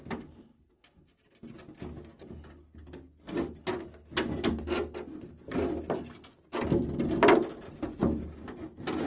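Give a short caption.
Clear polycarbonate RC short course truck body, a JConcepts Illuzion Hi-Flow shell, flexed by hand.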